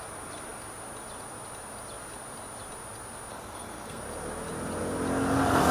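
A faint, steady traffic hum while standing still, then from about four seconds in engines grow steadily louder as the Honda Dio scooter and the vehicles around it pull away from a standstill.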